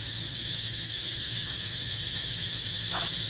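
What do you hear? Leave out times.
Steady chorus of insects, a continuous high-pitched drone that does not change.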